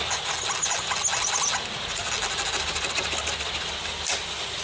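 Scratchy rubbing with small squeaks at the Commodore 1541-II floppy drive's read/write head mechanism as fingers work it, with one sharp click about four seconds in.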